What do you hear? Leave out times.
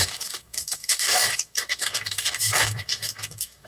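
A foil-lined 2021 Bowman Draft trading-card pack wrapper being torn open by hand: a run of sharp crinkling crackles.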